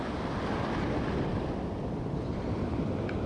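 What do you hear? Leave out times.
Surf breaking and washing up a sandy beach, with wind buffeting the microphone.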